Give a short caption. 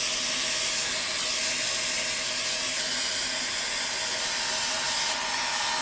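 Rotary carving tool running steadily with a burr grinding into wood: an even hiss with a faint motor whine under it.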